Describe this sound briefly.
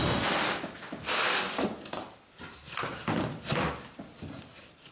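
Wooden boards and panels being handled on a workbench: irregular knocks, thuds and scraping as they are set down and slid into place.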